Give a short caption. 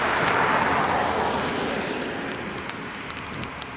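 Two cars driving past on asphalt.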